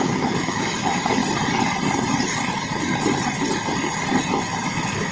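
Heavy rain falling onto a flooded paved lane: a steady, dense hiss and splatter of drops hitting standing and running water.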